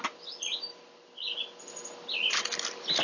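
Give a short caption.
Packages and items being shuffled and lifted in a plastic storage tote, in several short bursts of rustling, crinkling packaging and light knocks.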